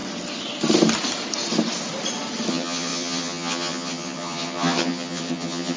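Plastic craft wire rustling and clicking as hands pull strands through and push them into a tube to knot them, with a louder rub about half a second in.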